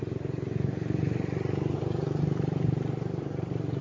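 Motorcycle engine running while riding, with wind rumble on the microphone, getting louder about a second in as the bike pulls out of a U-turn.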